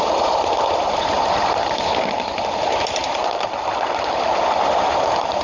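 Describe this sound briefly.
Ride-on scale live-steam Pacific (4-6-2) locomotive running along the track hauling passenger cars: a steady, fast mechanical clatter.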